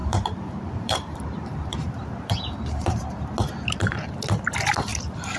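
A hammer tapping on a block of ice, about nine sharp, separate knocks at an uneven pace.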